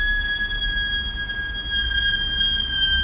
cologne, sachsenring, balloon whistles and kids cry
the whisteling of some ballons on a child's birthday, then the crying of the frightened child
soundmap nrw: social ambiences/ listen to the people in & outdoor topographic field recordings
3 August, 21:21